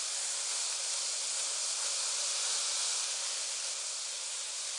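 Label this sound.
pouring sand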